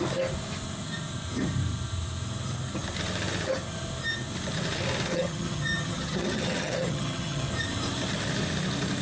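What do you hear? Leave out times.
Industrial sewing machine running and stitching.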